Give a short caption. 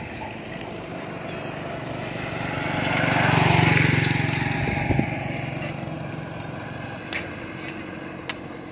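A motor vehicle passes close by.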